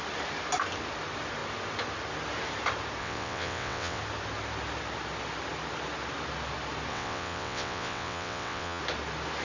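A few sharp clicks and knocks from handling a Hercules sliding miter saw, its head slid along the rails and its table adjusted, with the saw switched off. A low steady hum runs underneath.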